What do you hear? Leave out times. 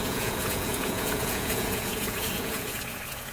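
A few sharp metal clicks.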